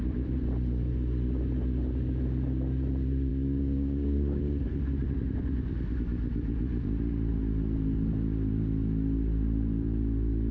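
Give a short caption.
Kawasaki Z750's inline-four engine through an Akrapovic exhaust with the dB killer removed, heard from the rider's seat while riding at low, steady revs.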